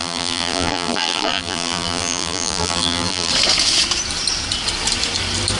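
Handling noise on a body-worn camera: footsteps and clothing rubbing against it, with a few sharp knocks between one and one and a half seconds in, then light scattered ticks.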